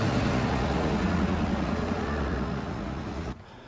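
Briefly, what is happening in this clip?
Route bus's diesel engine running close by: a steady, loud hum with even overtones.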